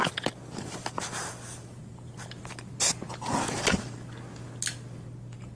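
Plastic toy parts and packaging being handled: a few short clicks at the start, a brief rustle about three seconds in, and one sharp click just before four seconds, the loudest sound.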